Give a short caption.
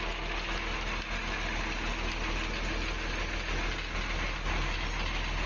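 Rear-mounted diesel engine of an intercity bus idling steadily in its open engine bay, accessory belts and pulleys spinning. It is running again after a stall that the crew put down to air in the fuel line following a diesel fuel-filter change.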